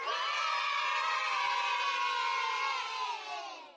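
A group of children cheering and shouting together in one long sustained cheer, fading away near the end.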